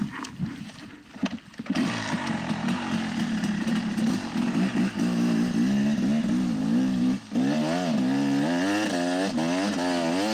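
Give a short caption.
KTM 300 XC-W two-stroke dirt bike engine with a full FMF exhaust running under way, its revs rising and falling again and again.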